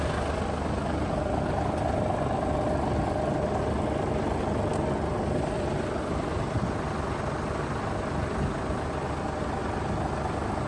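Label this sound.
truck engine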